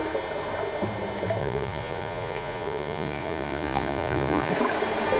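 Underwater ambience picked up through a camera housing: a steady wash of water noise with scattered small clicks and gurgles.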